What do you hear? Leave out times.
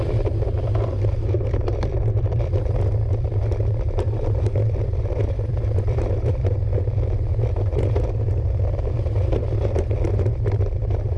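Road bicycle rolling over cobblestone paving: a loud, steady rumble with constant rattling and clatter from the bike.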